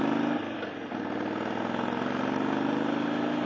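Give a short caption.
Motorcycle engine accelerating through the gears.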